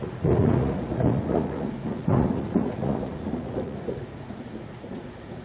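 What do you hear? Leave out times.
Thunderstorm: several claps of thunder over steady rain.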